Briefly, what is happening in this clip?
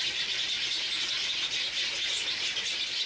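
A chorus of many birds calling at once.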